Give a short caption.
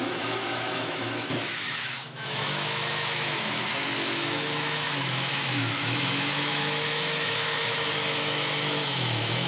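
Corded SKIL jigsaw running and cutting a round hole through the wooden bottom panel of a vanity cabinet, its motor pitch wavering as the blade loads and unloads.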